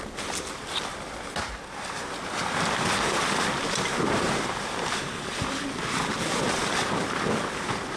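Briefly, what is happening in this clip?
Gazelle pop-up screen tent being set up: fabric rustling and swishing, with scattered sharp clicks and knocks from its frame.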